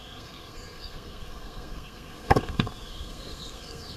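A peeled fruit is dropped into an enamel bowl of peeled fruit, landing with a knock about two and a half seconds in and a smaller second knock as it settles. Birds chirp faintly in the background.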